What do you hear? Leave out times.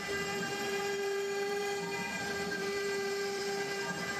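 CNC wood router's spindle running with a steady, unchanging whine while a fine tapered engraving bit carves a relief into a wooden board.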